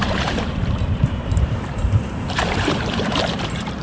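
Water splashing and sloshing beside a kayak as a hooked steelhead is drawn in close, over a steady low rumble. The splashing picks up about two and a half seconds in.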